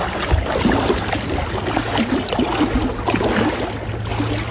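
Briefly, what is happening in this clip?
Legs wading through shallow water, with irregular sloshing and splashing at each step.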